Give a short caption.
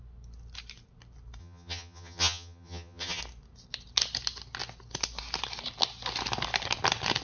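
Kinder Joy packaging handled by hand: the foil lid is peeled and plastic crinkles, with scattered sharp snaps and clicks.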